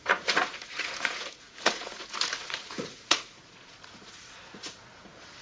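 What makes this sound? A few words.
paper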